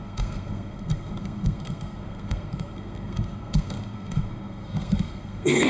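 Computer keyboard keys and mouse clicks tapping at irregular intervals, with one brief, much louder burst of noise near the end.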